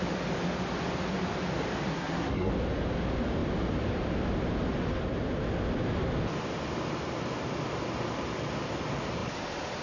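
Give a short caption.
Dense water spray hissing and drumming on an SUV's body in a water-leak test booth, changing sharply in tone at each cut.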